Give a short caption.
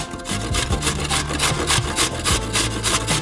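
Carrot being grated on a stainless steel box grater.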